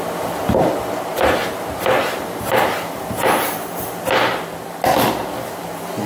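Kitchen knife slicing eggplant on a cutting board: about eight sharp chops, roughly one every two-thirds of a second, the last one lighter.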